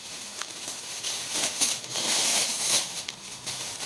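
Packing paper crinkling and rustling as a wrapped parcel is handled and unfolded, in uneven bursts loudest in the middle, with a few sharp ticks.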